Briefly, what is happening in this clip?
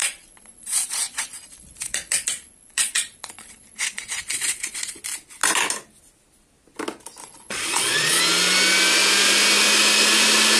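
Clicks, knocks and scrapes of a plastic toy fruit being cut with a wooden toy knife.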